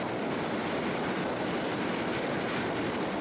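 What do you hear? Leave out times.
EN57 electric multiple unit running at speed, the steady rumble of its wheels on the rails heard from inside the car.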